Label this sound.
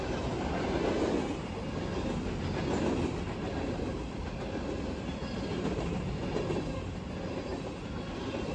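freight train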